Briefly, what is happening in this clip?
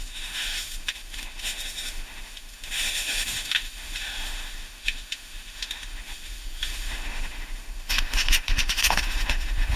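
Rustling and scraping of clothing and gear handled close to the microphone.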